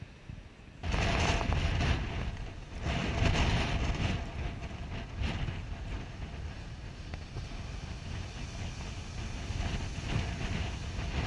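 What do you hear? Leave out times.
Heavy storm waves breaking and surf rumbling, with wind buffeting the microphone.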